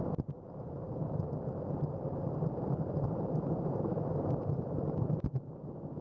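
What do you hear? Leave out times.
Electric skateboard rolling fast over rough, cracked asphalt: a steady low road rumble from the wheels, picked up close by the board-mounted camera. It dips briefly a few times.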